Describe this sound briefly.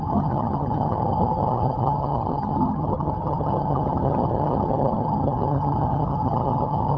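Underwater sound of air venting from surface-supplied Sea Trek diving helmets: a steady, dense bubbling rumble.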